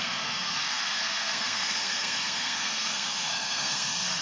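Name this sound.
jet engine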